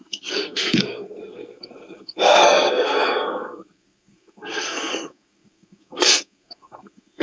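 A person smoking a cigarette, breathing in and out, with a sharp click about half a second in. About two seconds in comes a long exhale, followed by shorter breaths.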